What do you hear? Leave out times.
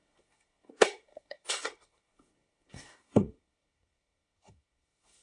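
Rubber-stamping supplies being handled on a craft table: a few separate short rustles and clicks.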